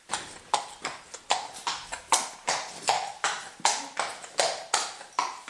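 A horse's hooves clip-clopping at a walk on a hard brick stable floor: even, sharp strikes about two and a half a second, each ringing briefly, starting shortly after the beginning.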